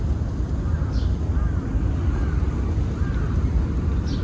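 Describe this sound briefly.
Outdoor ambience: a steady low rumble.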